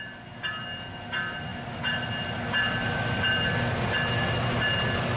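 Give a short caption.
A grade-crossing bell dings at a steady pace while a LORAM rail grinder rumbles past on the track.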